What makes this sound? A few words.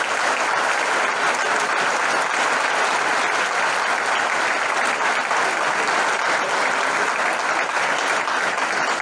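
applause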